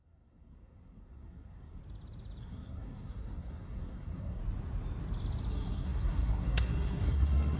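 Low rumbling background ambience fading in from silence and growing steadily louder, with short high chirping trills every second or two and one sharp click about seven seconds in.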